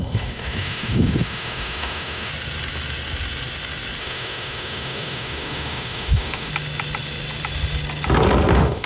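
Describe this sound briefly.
Servo-driven winch on a radio-controlled crawler reeling in its line, the servo whining steadily under load.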